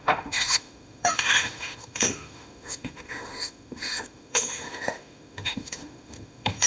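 A metal spoon scraping and clinking against the inside of a stainless steel pot in short, irregular strokes as dough is stirred. The loudest scrapes come near the end.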